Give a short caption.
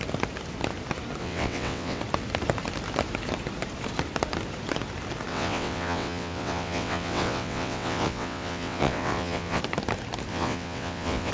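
Steady rain falling, a continuous hiss with many sharp, close drop impacts throughout.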